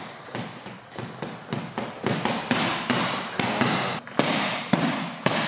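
Boxing gloves striking a hanging heavy punching bag in a fast, uneven run of punches, several smacks a second with short combinations.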